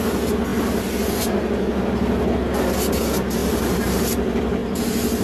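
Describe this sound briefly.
Compressed-air paint spray gun hissing as paint is sprayed onto a tractor's body, in long runs that stop briefly several times. A steady low hum runs underneath.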